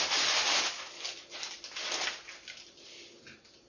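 Baking parchment rustling as chilled shortcrust dough is turned out of a glass bowl into a lined metal baking tray: loudest in the first second, then a few softer rustles, dying away in the second half.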